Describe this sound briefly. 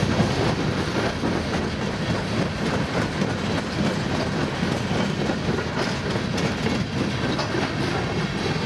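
Freight train of covered hopper cars rolling steadily past, with the cars' steel wheels clacking over the rail joints.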